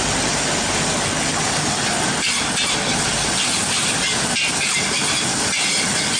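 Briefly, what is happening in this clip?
Fried rice with squid sizzling in a large wok over high heat, while a metal spatula scrapes and clacks against the wok again and again as it is stir-fried.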